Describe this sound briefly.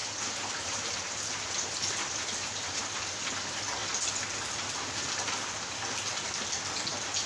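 Steady rain falling, with many separate drops ticking on hard surfaces close by.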